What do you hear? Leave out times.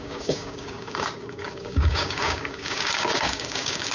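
Groceries being unpacked from a fabric tote bag on a kitchen counter.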